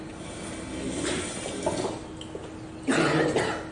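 A person coughs once, loudly, about three seconds in. Before it there is only quiet room noise with a faint steady hum.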